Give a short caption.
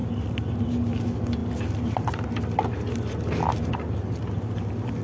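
A puppy rooting and chewing among cables on concrete: scattered small clicks, taps and scuffs over a steady low hum.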